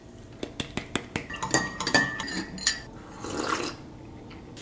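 Metal spoon stirring coffee in a ceramic mug: a quick run of light clinks with a brief ring, followed by a soft sip from the mug and a short burst of noise near the end.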